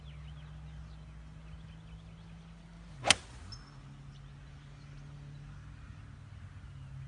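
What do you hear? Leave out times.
A 7-iron striking a golf ball off the tee.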